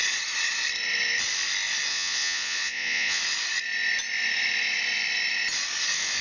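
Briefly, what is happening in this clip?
Bench grinder wheel grinding a steel axe blade.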